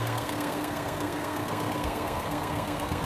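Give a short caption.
The gasoline engine that drives the shop's overhead belt line starting up.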